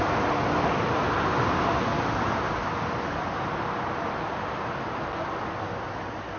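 Steady noise of a towed Boeing 747-400 and its tow tug, with a faint steady whine under it, slowly fading out toward the end.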